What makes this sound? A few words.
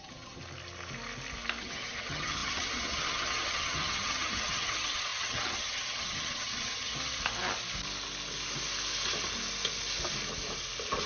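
frying food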